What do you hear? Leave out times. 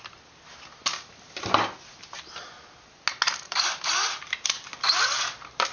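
Power drill driving a screw through sheets of plastic beehive foundation: handling clicks and knocks.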